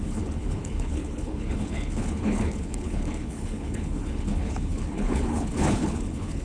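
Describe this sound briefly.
Steady running noise of a passenger train at speed, heard from inside a carriage at the window: wheels rumbling on the rails with rushing air.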